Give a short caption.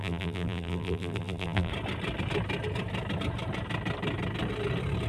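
Small fishing boat's engine running steadily at idle while the boat lies stopped.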